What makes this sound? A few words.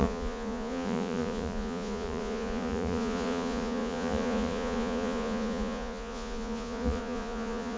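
insect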